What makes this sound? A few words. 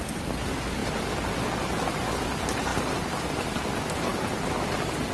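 rain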